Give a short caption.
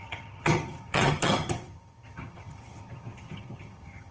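A large lump of homemade glue slime being slapped and pressed by hand against a wooden tabletop.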